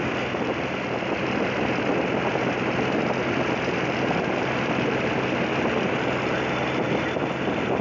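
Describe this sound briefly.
Tractor engine running steadily while the tractor is driven along: a low steady hum under a loud, even rushing noise.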